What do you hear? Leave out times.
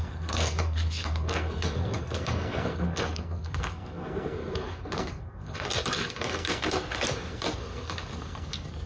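Vinyl car wrap being peeled off a car door, the adhesive film crackling and rustling in quick, irregular clicks as it comes away from the paint.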